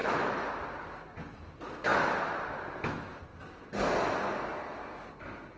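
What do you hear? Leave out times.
Squash rally.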